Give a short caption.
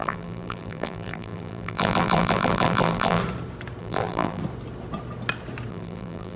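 Kitchen utensil clinking against a cooking pot of sauce: scattered light clicks.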